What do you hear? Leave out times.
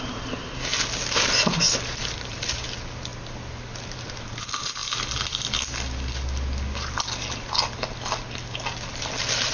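Close-miked eating of a crispy fried spring roll.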